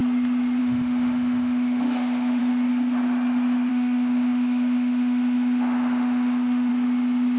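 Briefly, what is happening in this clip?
Vacuum homogenizer emulsifier mixer running with water in its 200-litre vessel: a steady motor hum with one strong pitch over a hiss.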